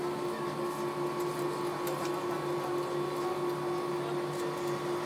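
Steady droning hum inside an Airbus A319 cabin while it taxis after landing, the engines at idle, with a constant held tone.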